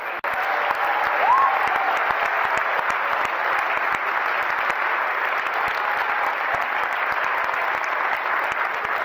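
Audience applauding steadily, with one short rising call from the crowd about one and a half seconds in.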